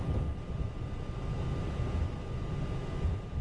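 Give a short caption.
Airbus A320 cockpit noise while taxiing: a steady low rumble with a constant thin whine over it, from the engines at taxi power and the cockpit systems.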